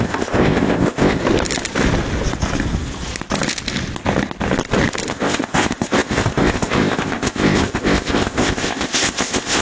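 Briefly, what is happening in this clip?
Large firework battery firing a dense, unbroken barrage of bangs and crackles.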